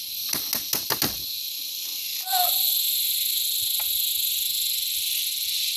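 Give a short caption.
Steady high-pitched drone of forest insects.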